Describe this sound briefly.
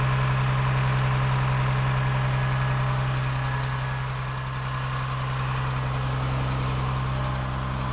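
Caterpillar C7 7.2-litre turbo diesel engine of a rear-engine school bus idling steadily, heard close up at its open engine compartment. It is loud enough to drown out a voice.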